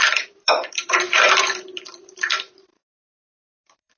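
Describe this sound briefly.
Wire whisk stirring milk and ice cubes in a glass bowl, clinking and scraping against the glass in spurts.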